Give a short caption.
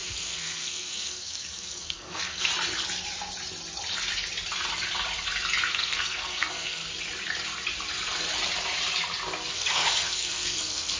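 Handheld shower head spraying a steady stream of water onto socked feet and a tiled shower floor, an even hiss of splashing water.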